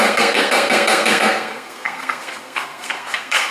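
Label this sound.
bottle shaking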